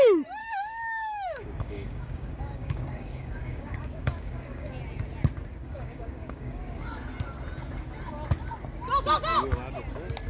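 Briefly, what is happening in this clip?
Beach volleyball rally.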